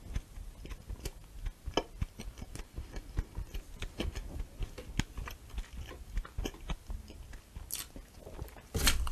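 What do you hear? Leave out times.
Close-miked chewing of a glazed donut with whipped cream and blueberries.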